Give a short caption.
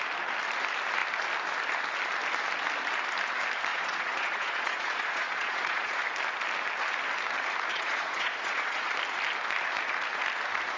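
A large crowd applauding. The clapping starts suddenly and keeps up steadily without a break.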